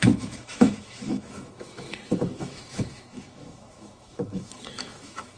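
A boat's removable rear navigation light pole being handled and slid into a storage cavity: a series of irregular knocks and clunks, about eight over the few seconds, with light scraping of the pole between them.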